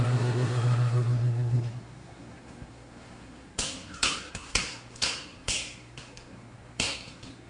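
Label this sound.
film projector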